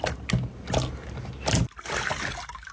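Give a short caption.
Slime pressed, squeezed and poked by hand, including clear slime worked under water: wet squelching with irregular sticky pops and clicks.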